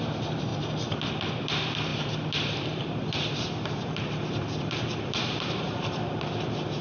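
Chalk writing on a chalkboard: irregular sharp taps and short scratches as the letters are formed.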